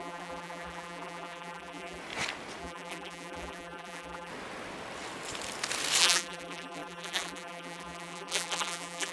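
Dry leaf litter rustling and crackling as a hand brushes it away from a mushroom, in short bouts: briefly about two seconds in, loudest around six seconds, and several times near the end, over a steady outdoor hiss.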